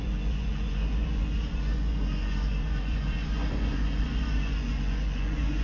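Fishing boat's diesel engine running steadily alongside the quay: a low drone with a few steady humming tones that shift slightly in pitch.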